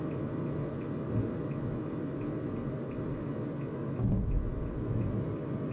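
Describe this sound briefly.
Muffled booms of fireworks shells bursting, heard through a car's closed windows as scattered dull thumps over the steady low hum of the car idling.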